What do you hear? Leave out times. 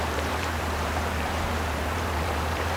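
Gearless lake freighter Tim S. Dool passing on the river: a steady low engine drone under a constant rushing, stream-like hiss of water.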